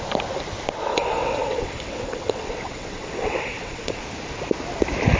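Lake water lapping and sloshing right at a waterproof camera held at the surface, in uneven swells, with a few sharp clicks scattered through.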